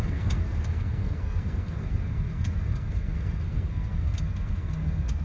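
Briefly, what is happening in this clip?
Steady low rumble inside an Airbus A320 cockpit as the airliner rolls out on the runway just after touchdown.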